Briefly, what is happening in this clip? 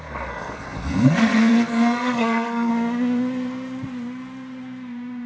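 Volvo 940 rally car engine heard from the roadside. The note drops as the car comes in.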